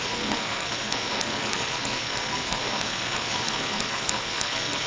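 Steady hiss of recording noise, with no other sound standing out.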